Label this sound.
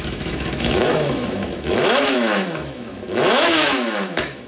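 motorcycle exhaust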